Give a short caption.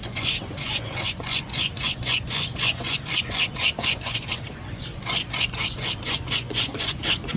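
Fresh coconut meat being scraped out of a half coconut shell with a hand-held metal scraper.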